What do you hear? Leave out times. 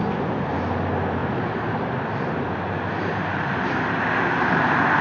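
Road traffic on a wet two-lane highway.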